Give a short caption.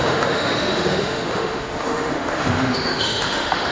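Celluloid-type table tennis ball struck back and forth in rallies, sharp clicks off the bats and the table, some ringing briefly. The hall echoes, and people talk in the background.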